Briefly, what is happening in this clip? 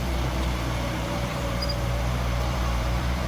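Diesel engine of a small Komatsu D21P bulldozer running steadily while working, with a deep, even hum that swells and eases slightly.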